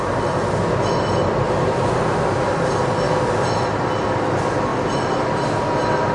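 Steady mechanical noise of machinery running in a large factory hall: a continuous hum with a steady tone and brief high-pitched squeals now and then.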